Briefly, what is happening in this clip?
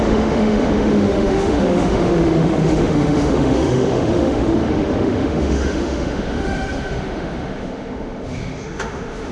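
Metro train running: first, from inside the car, steady wheel and running noise with a motor whine.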